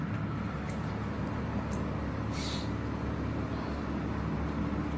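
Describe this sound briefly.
A passenger ferry's engine running steadily, a low drone heard from the open deck.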